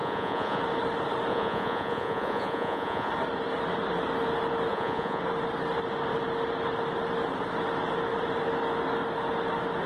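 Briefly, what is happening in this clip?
A São Paulo Metro train stands at an underground platform, its equipment running with a steady hum and a continuous tone.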